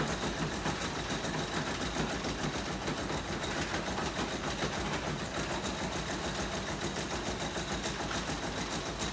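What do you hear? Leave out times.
Belt-driven millstone grinder and its overhead belt wheels running while grinding corn, a loud, steady, rapid mechanical clatter.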